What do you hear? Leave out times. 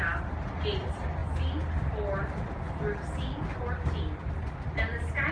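Airport people-mover tram heard from inside the car as it pulls away and picks up speed.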